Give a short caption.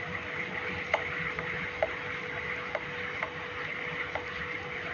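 Black slotted spoon stirring a thick milk and milk-powder mixture in a granite-coated nonstick kadhai.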